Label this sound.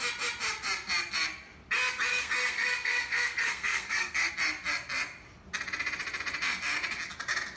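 duck call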